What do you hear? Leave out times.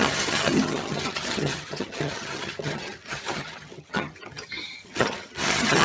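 Cardboard rubbing and scraping, with occasional knocks, as a printed retail box is slid out of a cardboard shipping box and handled.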